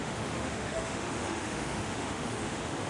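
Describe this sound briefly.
A small waterfall and rapids rushing over granite rocks: a loud, steady roar of falling water.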